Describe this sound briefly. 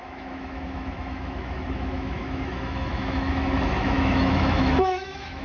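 GB Railfreight Class 66 diesel locomotive passing close by, its EMD two-stroke engine growing louder on approach.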